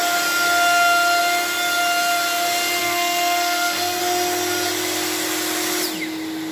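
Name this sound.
router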